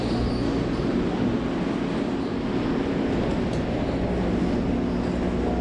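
Steady mechanical drone of a cruise ship's machinery and ventilation, an even rushing noise with a low hum underneath.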